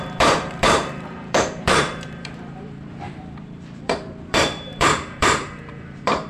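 Hammer blows knocking the worn, loose 6204 ball bearing out of a Yamaha Mio scooter's aluminium gearbox cover. There are about a dozen sharp strikes at roughly two a second, each with a short ring: five, a pause of about two seconds, then two runs of four.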